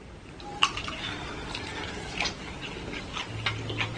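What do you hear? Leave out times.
Close-up wet chewing and lip-smacking of sauce-coated chicken wings, a string of small sticky clicks and crackles.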